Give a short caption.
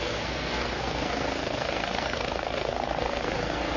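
Eurocopter EC135 air-ambulance helicopter running on the ground, with a steady turbine whine over the rotor noise.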